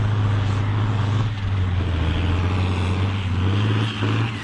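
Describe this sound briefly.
Diesel tractor engines (a Volvo BM 810 Turbo and a John Deere) running hard under load while pulling ploughs through soil, a loud steady drone.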